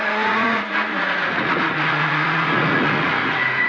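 Citroën C2 R2 Max rally car's four-cylinder engine heard from inside the cabin as the car slows off the throttle. Its pitch falls, breaks briefly about a second in, then settles to a lower steady note.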